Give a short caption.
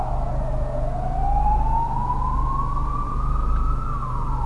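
An emergency vehicle siren wailing.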